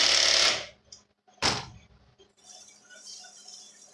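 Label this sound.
power drill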